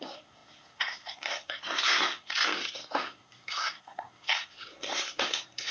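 Paper rustling and crinkling as the pages of a hardcover picture book are turned and the book is handled close to the microphone, in a string of irregular bursts over about five seconds.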